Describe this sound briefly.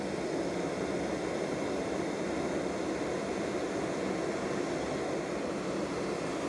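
Kirby Sentria II upright vacuum cleaner running steadily over carpet, its motor and airflow making a constant noise with a faint high tone, as it picks up cat hair.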